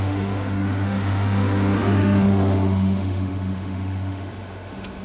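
Volkswagen Beetle's air-cooled flat-four engine running at a steady pitch as the car drives up and pulls in to the kerb, loudest about one and a half seconds in and then fading away.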